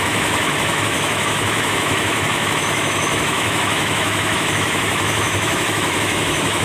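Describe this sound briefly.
Small stationary engine running steadily with a rough, even chug.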